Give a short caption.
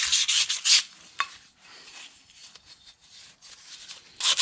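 Hand wire brush scrubbing rust off the metal gear housing and frame of a vintage hand-crank ice cream maker, in rapid back-and-forth strokes.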